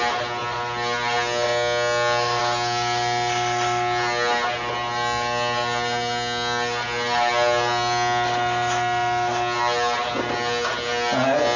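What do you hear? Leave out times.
Corded electric hair clippers fitted with a number-one guard, buzzing steadily as they cut short hair on the side of the head.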